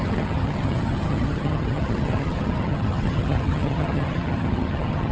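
Steady low outdoor rumble of road traffic, mixed with wind on the microphone.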